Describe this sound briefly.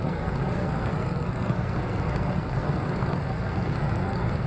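Steady low rumble of a truck engine idling, heard from inside the cab, with no change in pitch or level.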